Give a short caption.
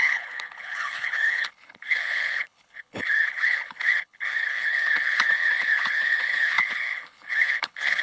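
ECX Barrage Gen2 RC crawler's electric motor and gears whining as it pushes through deep snow, the pitch wavering with the throttle.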